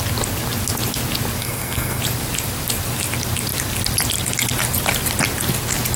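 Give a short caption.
A cat chewing and biting a piece of broccoli from a hand.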